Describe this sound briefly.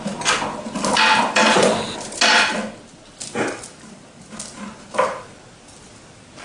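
A cat pawing at a dangling sparkly toy and scrabbling against a wooden cat tower.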